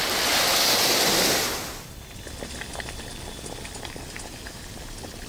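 A rush of noise swells and cuts off about one and a half seconds in. Then a stainless-steel saucepan of water at a rolling boil bubbles steadily, with many small pops.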